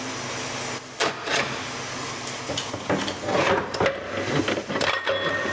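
Steel parts of a 700R4 automatic transmission clinking and scraping as the lower planetary gear set is worked out of the case by hand, with a few sharp knocks about a second in and more clatter between about three and five seconds, over a steady hiss.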